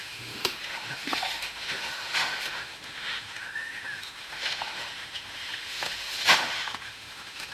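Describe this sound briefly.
Water sloshing and splashing in irregular bursts.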